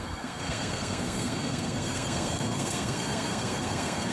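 Sea surf washing on a shingle beach as a steady rushing hiss, with wind on the microphone.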